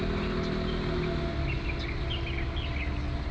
Zhishan Rd., Taimali Township - Beside the road
in the morning, birds sound, traffic sound, Chicken cry